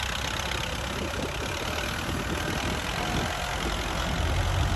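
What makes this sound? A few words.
tractor engine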